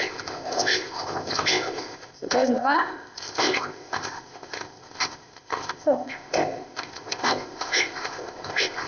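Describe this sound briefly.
Karate kata practice: quick runs of sharp snaps and thuds from strikes, gi cloth and bare feet on the mat, with short pauses between runs.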